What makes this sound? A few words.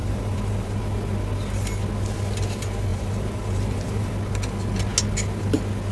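speaker panel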